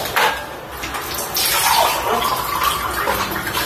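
Water running from a tap into a container for about two seconds, after a single sharp knock about half a second in.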